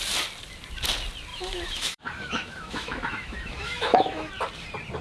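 Gloved hands tossing and mixing a heap of chopped plant matter on a tarp, a dry rustling swish with each of a few tosses. After a sudden cut about two seconds in, chickens cluck.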